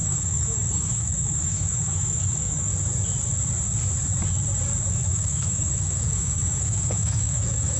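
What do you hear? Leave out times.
Steady, high-pitched drone of an insect chorus.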